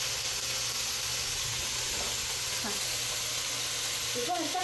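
Steady hiss with no distinct knocks or cuts, and a short bit of voice near the end.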